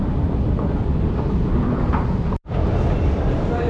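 Steady low background noise of a London Underground station, heard while riding the escalator, with faint voices in it; the sound cuts out abruptly for a moment about two and a half seconds in, then resumes.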